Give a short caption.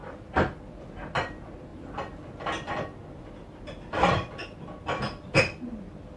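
Dishes and kitchen utensils being handled at a counter: a string of irregular clinks and knocks, some ringing briefly.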